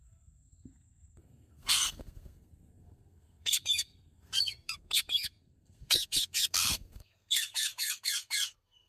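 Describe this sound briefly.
Indian ringneck and Alexandrine parakeets calling: quick warbling chirps and whistles.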